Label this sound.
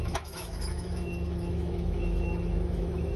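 tow truck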